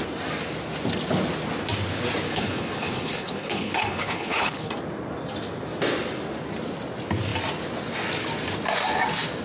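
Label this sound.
water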